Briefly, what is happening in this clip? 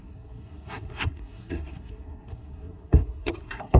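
Knocks and clunks of the plastic Stinger shop vac being handled after it is switched off.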